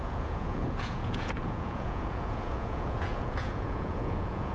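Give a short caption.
Steady city traffic and road noise with low wind rumble on the microphone of a moving bicycle.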